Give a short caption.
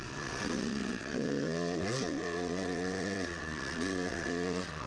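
Yamaha YZ250 two-stroke single-cylinder dirt bike engine under way, revving up and dropping back again and again as the throttle is worked.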